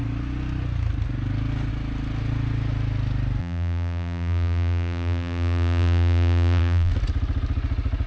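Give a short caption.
CFMoto CForce 520L ATV's single-cylinder engine running under load while plowing snow, its revs rising and falling.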